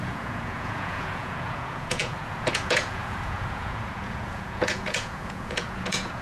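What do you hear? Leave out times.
A scattering of short, light clicks and taps at uneven intervals, about nine in all, in a few small clusters, over a faint steady room hum.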